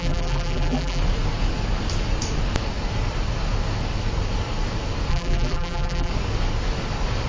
Vanderbilt University - inside an office with HVAC
Recording of the HVAC inside a university office
Tennessee, United States, 16 March 2020